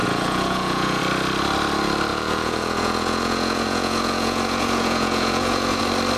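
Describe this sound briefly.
Coleman CT200U-EX minibike's single-cylinder four-stroke engine pulling the bike along through its torque converter, geared to 6.66:1 with a 9-tooth jackshaft and 60-tooth rear sprocket.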